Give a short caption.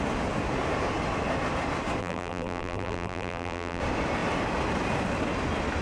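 Freight train passing close by.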